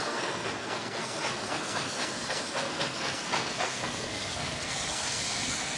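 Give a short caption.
Porter steam locomotive hissing steam steadily.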